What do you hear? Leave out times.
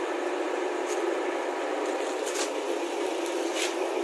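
An engine running steadily at idle while diesel is pumped from a tanker truck into a tracked excavator, with a few faint clicks.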